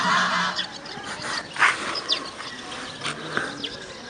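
Animal calls, with a few short, high bird chirps.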